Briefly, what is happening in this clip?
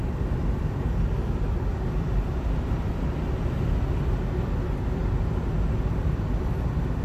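Steady road and engine noise inside a Hyundai's cabin while cruising on a highway: a constant low rumble of tyres and engine with no distinct events.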